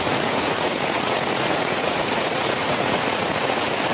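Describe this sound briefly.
Heavy rain falling steadily, an even hiss with dense drops pattering on the umbrella overhead.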